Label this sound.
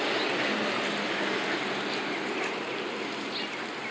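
duck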